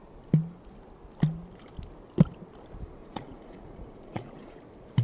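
A wooden catfish clonk driven down into the water, making six short popping clonks about a second apart, each with a brief low tone; the third is the loudest and two in the middle are weaker. The clonk is the call used to draw wels catfish up to the bait.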